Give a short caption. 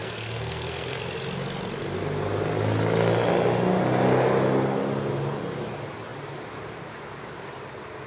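Road traffic: a motor vehicle passes close.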